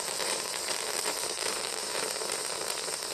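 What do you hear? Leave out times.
Cast-aluminium Mignon 2 Tazze stovetop espresso pot on a gas burner.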